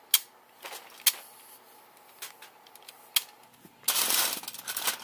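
Plastic parts of a Teach Tech Mach 5 robot kit being handled and pressed together: several sharp separate clicks, then a denser half-second spell of clicking and rubbing about four seconds in.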